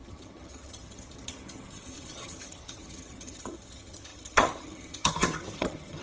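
Cooked biryani rice being turned over with a metal ladle in an aluminium pressure cooker: soft scraping and rustling of the rice, then from about four seconds in several sharp clicks of the ladle knocking against the pot.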